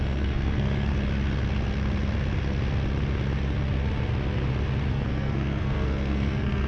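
De Havilland Tiger Moth biplane's piston engine and propeller running steadily in level flight, with a steady rush of wind over the wing.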